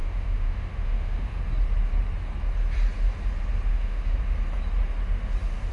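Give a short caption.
Low, steady rumble of the 24,000 TEU container ship HMM Southampton's engine as it passes close.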